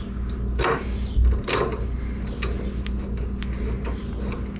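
Light, irregular metallic clicking and ticking of a hand tool with a 5/16 Allen socket as bolts are spun in by hand, with two sharper clicks about a half and one and a half seconds in.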